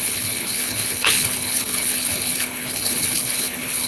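One sharp snip of scissors cutting through rattail satin cord, about a second in; otherwise quiet, with a faint steady hum.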